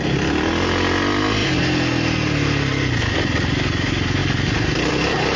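Kawasaki KLX300R's single-cylinder four-stroke engine running under way, its pitch rising and falling with the throttle, with a drop in revs about one and a half seconds in.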